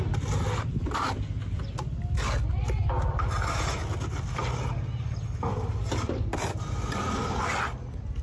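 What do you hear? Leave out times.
Steel plastering trowels scraping and smoothing wet cement render onto a brick wall, irregular scrapes with occasional taps as mortar is scooped from the pans.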